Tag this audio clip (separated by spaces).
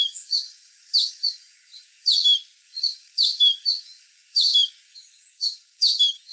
birdsong field-recording